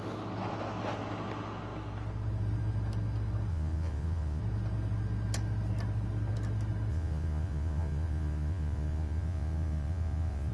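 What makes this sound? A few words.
refrigeration unit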